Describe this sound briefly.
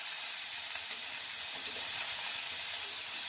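Chopped potatoes and broccoli tipped into hot oil in a kadhai, sizzling loudly at once and settling into a steady frying hiss that grows gradually quieter.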